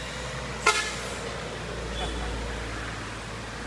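A vehicle horn toots once, briefly, about a second in, over a steady low rumble of road traffic.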